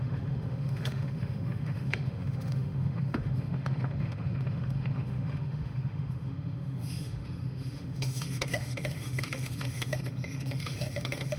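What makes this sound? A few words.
whisk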